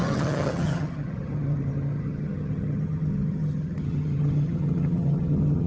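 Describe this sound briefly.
Dodge Challenger R/T's 5.7-litre Hemi V8, heard from inside the cabin while driving, its pitch rising and falling with the throttle.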